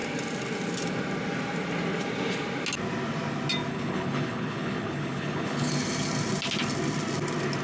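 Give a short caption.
Hot oil sizzling steadily in a nonstick wok as small pieces of egg-coated food fry, with a few sharp clicks of a spatula and plate against the pan.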